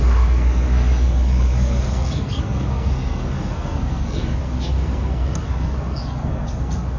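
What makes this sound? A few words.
outdoor ambience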